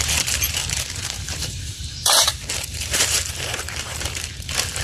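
Clear plastic bag crinkling and rustling as hands rummage in it, with one short, much louder crackle a little over two seconds in.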